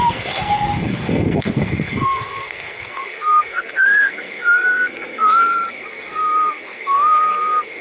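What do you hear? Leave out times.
A person whistling a slow tune, one held note after another, stepping up and down in pitch.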